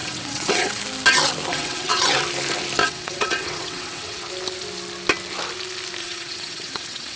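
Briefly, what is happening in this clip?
Metal spatula scraping and clanking against a metal wok while garlic, shallots, chillies and green peas stir-fry, over a steady sizzle.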